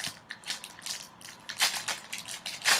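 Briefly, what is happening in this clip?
Shiny foil wrapper of an O-Pee-Chee Platinum hockey card pack being torn open and crinkled by hand.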